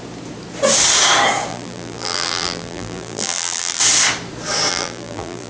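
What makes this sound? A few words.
breathing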